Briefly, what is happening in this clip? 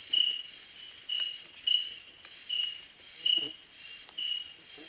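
Night insect chorus, crickets and similar insects.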